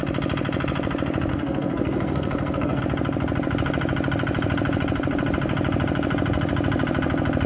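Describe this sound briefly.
Two-wheel walking tractor fitted with paddle wheels, its engine running steadily under load as it puddles mud in a flooded rice field. The engine grows gradually louder as the machine approaches.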